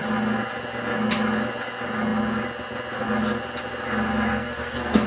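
Grizzly G0769 combination lathe-mill running at 300 RPM, a steady hum that swells about once a second, with a few light metallic clicks. Near the end a fast rhythmic knocking starts, about four or five beats a second.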